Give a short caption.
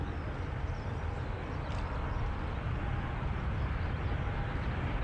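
Boeing 737-500's CFM56-3 jet engines rumbling during the landing rollout just after touchdown, with a faint thin whine over the heavy low rumble.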